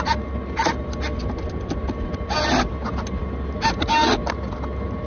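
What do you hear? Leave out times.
Bosch cordless screwdriver driving screws into a server's sheet-metal chassis in short spins.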